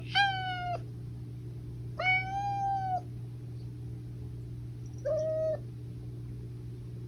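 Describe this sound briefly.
Domestic cat making a run of short, sweet calls, about six of them, each rising and falling in pitch, not the usual 'nyaa' meow.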